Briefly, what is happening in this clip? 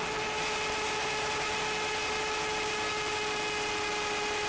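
Align T-Rex 500 electric RC helicopter heard from a camera mounted on it: a very loud, steady whine from the motor and gears, holding one pitch, over the rush of the rotor.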